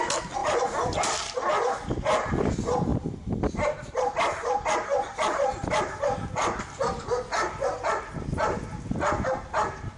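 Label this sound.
dog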